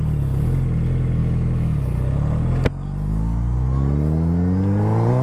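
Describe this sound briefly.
Suzuki Hayabusa Gen 3's 1340 cc inline-four engine idling steadily.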